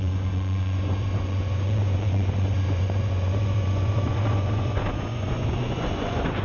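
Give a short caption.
Yamaha Fazer motorcycle's inline-four engine under way.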